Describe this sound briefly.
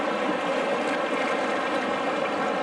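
River water rushing through shallow rapids around a kayak, with wind buffeting the microphone.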